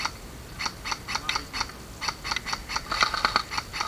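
Airsoft guns firing: a string of sharp snapping clicks, two or three a second, quickening into a rapid burst about three seconds in.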